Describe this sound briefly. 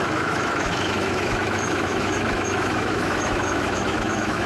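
Ford 3600 tractor engine running as the tractor drives across a harvested paddy field.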